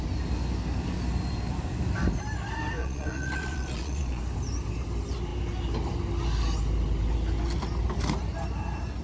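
Caterpillar 320D long-arm excavator's diesel engine running steadily with a low rumble as the arm swings and the bucket works through floating garbage and weeds. A single sharp knock stands out near the end.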